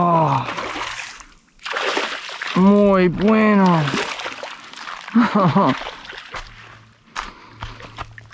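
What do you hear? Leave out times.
A hooked fish thrashing and splashing at the water's surface as it is fought in to the bank. After a quiet start.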